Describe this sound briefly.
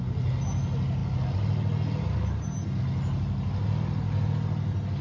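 Rock crawler buggy's engine running steadily at low revs under load as it climbs, with a few brief deeper surges of throttle.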